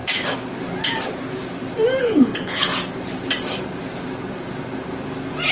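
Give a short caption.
Metal spatula clanking and scraping against a wok while stir-frying noodles.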